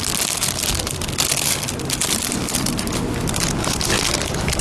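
Crinkling and rustling of the ladybug package being handled, an irregular run of small crackles.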